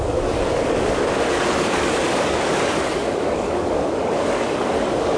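Steady rush of wind-driven waves on choppy open sea water, with wind.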